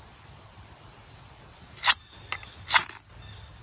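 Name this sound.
insects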